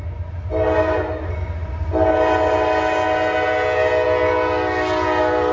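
Norfolk Southern diesel locomotive's multi-chime air horn sounding one short blast, then a long final blast that stops just before the end, over the low rumble of the engines. These are the closing short and long blasts of the grade-crossing signal as the lead locomotive reaches the crossing.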